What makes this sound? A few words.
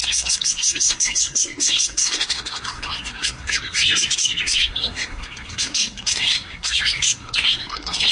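budgerigar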